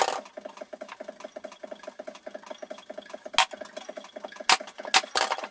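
Wooden blocks and a painted wooden box set down and shifted on a plywood base: a few sharp knocks with short scraping after the first and the last, over a faint, fast, even ticking.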